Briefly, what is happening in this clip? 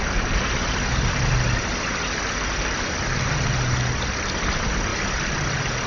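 Fantasy forest ambience.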